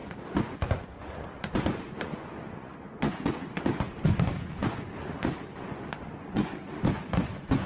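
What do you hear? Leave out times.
Aerial fireworks shells bursting in a professional display: a long run of sharp bangs at irregular intervals, often several in quick succession, each trailing off in an echo.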